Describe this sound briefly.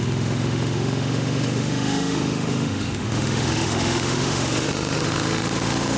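Harley-Davidson Sportster 72's air-cooled 1200 cc V-twin engine running while under way.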